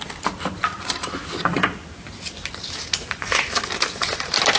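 A small folded paper note being taken out and unfolded by hand: soft crinkling rustles and light ticks and clicks, which grow busier in the second half.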